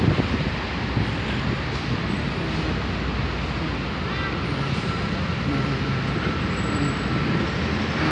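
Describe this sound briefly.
City street traffic noise: a steady wash of passing cars and engines, with indistinct voices of passers-by.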